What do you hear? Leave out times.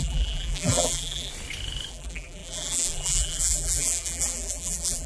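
A boxer dog snuffling rapidly with its nose pushed into dry leaves, sniffing after a squirrel.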